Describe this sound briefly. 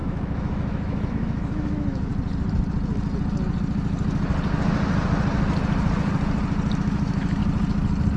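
Boat's 20 hp outboard motor running steadily under way, with a steady engine note over wind and water noise.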